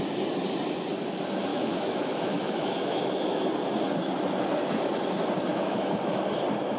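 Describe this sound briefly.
New York City Subway 4 train heard from inside a car as it pulls out of a station and speeds up into the tunnel.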